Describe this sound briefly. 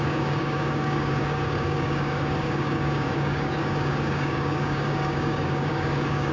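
Tractor engine running steadily with a constant low hum.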